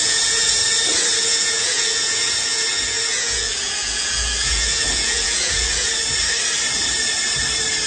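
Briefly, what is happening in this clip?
Small toy quadcopter drone's electric motors and propellers whining at a high pitch, the pitch wavering up and down slightly as it flies.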